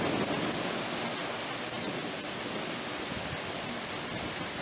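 Heavy rain pouring steadily, a dense even hiss of rain hitting pavement and parked cars.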